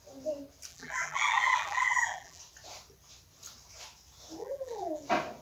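A rooster crowing once, about half a second in, a loud call lasting about a second and a half.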